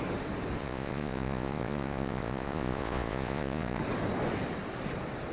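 Ocean surf breaking and washing over reef rocks in a steady rushing wash, with wind rumbling on the microphone.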